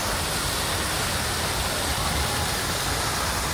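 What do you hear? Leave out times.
Small waterfall spilling into a lily pond: a steady splashing of falling water.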